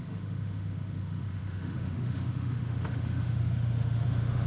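A motor vehicle's engine running nearby, a steady low hum that grows louder.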